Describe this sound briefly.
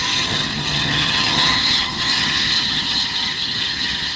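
A mass start of off-road dirt bikes.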